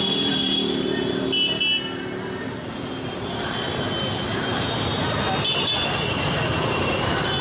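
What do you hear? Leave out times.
Motor-scooter traffic and crowd voices in a moving street procession, with horns tooting over them.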